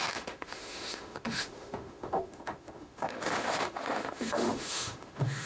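Hands rubbing and sliding application tape, with vinyl lettering under it, across a wetted vinyl magnet sheet to position it, giving a dry rustle in irregular strokes.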